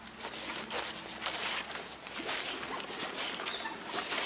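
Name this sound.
footsteps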